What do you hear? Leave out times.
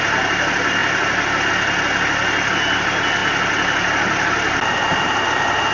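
Fire engines idling at the scene: a steady engine hum with several constant whining tones, the mix of tones shifting abruptly a few times.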